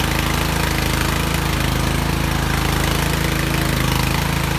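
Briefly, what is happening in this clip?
Cub Cadet 3X 30 HD snowblower's single-cylinder engine running steadily at full throttle just after a recoil-pull cold start at about 16 °F on full choke.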